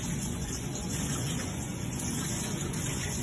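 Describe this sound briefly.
Kitchen tap running into a stainless steel sink with hands being rinsed under the stream.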